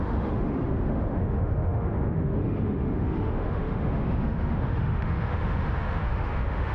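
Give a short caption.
Jet engines of a Boeing 777 at takeoff power during the takeoff run, a loud steady rushing noise with no break.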